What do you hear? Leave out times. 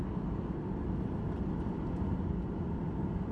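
A Boeing 737-800's CFM56-7B turbofan engines heard from inside the cabin, spooling up for takeoff.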